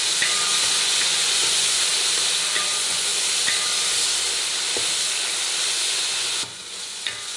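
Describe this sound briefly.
Sliced onions frying in hot ghee and oil in a wide metal kadai, a loud, steady sizzle, stirred with a wooden spatula that scrapes the pan.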